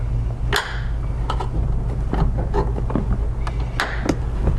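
A small screwdriver clicking and scraping against the metal retaining plate at the end of a rear-window gas strut while prying the plate out to free the strut. There are several sharp metallic clicks, the loudest about a second in and about four seconds in, over a steady low hum.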